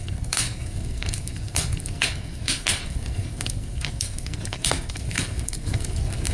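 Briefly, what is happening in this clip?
Wood fire crackling in a fireplace.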